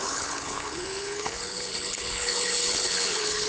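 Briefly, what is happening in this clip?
Electric motor and gearbox of an HG P402 RC scale truck whining, the pitch rising and falling again and again with the throttle. Under it is the crunch of its Pro-Line M3 tyres over leaf litter and gravel.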